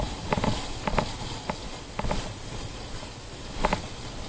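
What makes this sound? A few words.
wind noise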